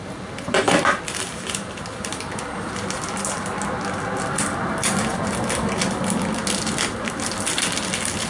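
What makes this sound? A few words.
plastic packaging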